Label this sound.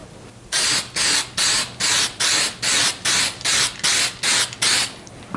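spray can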